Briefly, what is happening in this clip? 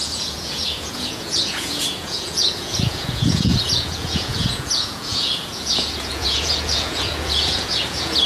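Small birds chirping continually in quick repeated notes.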